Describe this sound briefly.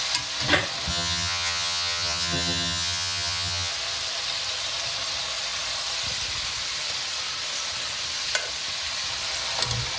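Potato wedges deep-frying in hot oil, a steady sizzle. A wire spider skimmer stirs and lifts them, giving a few light knocks against the pan.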